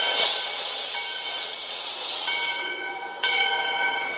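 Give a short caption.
Steam locomotive No. 40, a 2-8-2, starting a train. Its bell rings with a slow, steady stroke.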